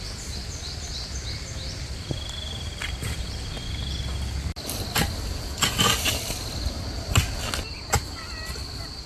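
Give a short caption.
Sharp, irregular strikes of a hand tool chopping.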